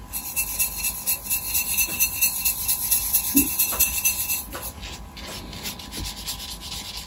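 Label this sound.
paintbrush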